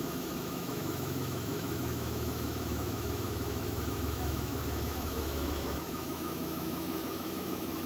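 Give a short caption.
Air compressor running steadily under the hiss of a compressed-air spray gun spraying paint.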